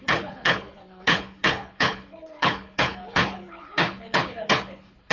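Hand hammer striking copper, in quick groups of three blows with a new group about every second and a third; each blow rings briefly. A steady low hum runs underneath.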